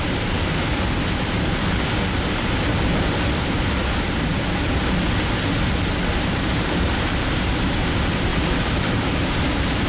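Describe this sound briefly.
Steady noise of a Metro-North M2 electric multiple-unit train running along the line, heard from on board: wheel-on-rail rumble and hiss, unbroken throughout.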